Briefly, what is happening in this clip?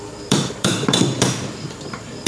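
Hammer striking a steel punch set on a piston's wrist pin to drive the pin out of the connecting rod: about a dozen sharp metallic blows in three quick runs of four or five.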